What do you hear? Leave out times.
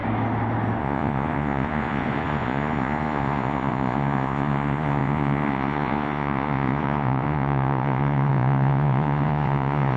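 Jet airliner engines producing a steady, loud rushing noise.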